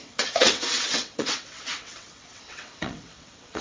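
A few short knocks and rustles of a plastic powder tub and a glass jar being handled and set down on a tiled counter, most of them in the first second and a half, with a couple of softer taps near the end.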